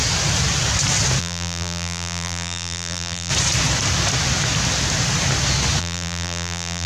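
Steady outdoor background noise with a low wind rumble on the microphone, and a few faint high chirps about two and a half seconds in.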